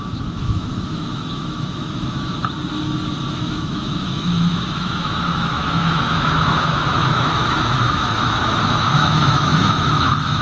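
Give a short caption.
ATR 72-600 turboprop landing and rolling out on the runway.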